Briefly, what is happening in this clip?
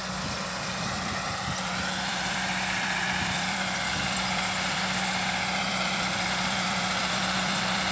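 Tractor diesel engine running steadily while powering a trailed chana harvester, with the harvester's machinery whirring along with it; the sound grows gradually louder.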